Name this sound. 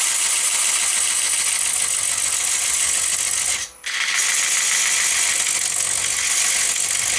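wood lathe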